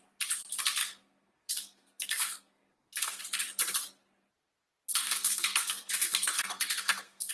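Computer keyboard typing in several quick bursts of keystrokes separated by short pauses, the longest run a little past the middle.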